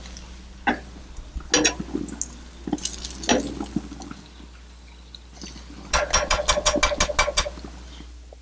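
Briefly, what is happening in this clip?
Slotted metal spatula scraping and clinking against a flat cooking stone as shrimp are stirred, in scattered single strokes.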